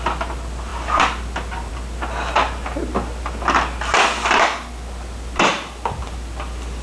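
Plastic toy shotgun being caught and handled: a series of sharp clacks and knocks, several bunched together past the middle.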